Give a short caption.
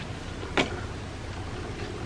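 Playing cards being handled and shifted one behind another in a hand-held deck, giving a few soft clicks and snaps of card stock.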